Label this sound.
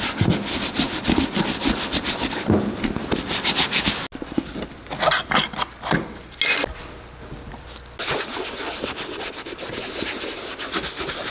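leather rubbing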